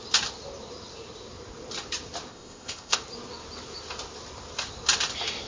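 Honeybee swarm buzzing faintly as a steady low hum, with a scattering of sharp snaps, the loudest cluster near the end.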